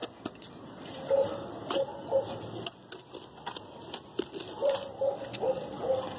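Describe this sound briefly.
Mason's trowel slapping and scraping wet cement mortar against a corrugated metal roof sheet and wall, packing the gap with irregular knocks and scrapes.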